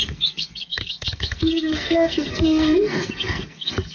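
Newly hatched chicks peeping: many quick, high cheeps overlapping. A soft, low hummed tone comes and goes in the middle.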